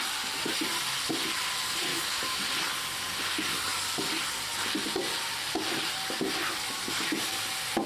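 Wooden spatula stirring spring onion, celery, chicken and shrimp in chili paste around a hot wok, with repeated scraping strokes about once or twice a second over a steady frying sizzle.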